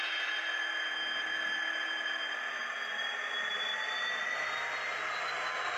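N gauge Dapol Class 66 model locomotive running: a steady whirring hiss with thin whines slowly rising in pitch, while a higher one falls and crosses them about five seconds in.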